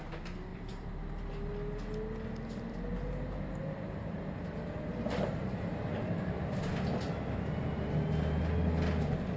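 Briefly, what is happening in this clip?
Scania L113CRL single-deck bus heard from inside the passenger saloon on the move: its diesel engine running under way.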